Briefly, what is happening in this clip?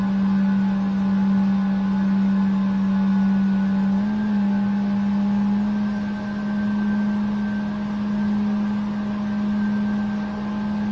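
A steady low hum from a small aircraft in flight.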